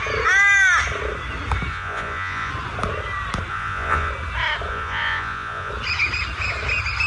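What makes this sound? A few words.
crow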